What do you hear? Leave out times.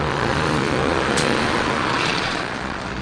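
MAN articulated city bus pulling away from a stop and accelerating.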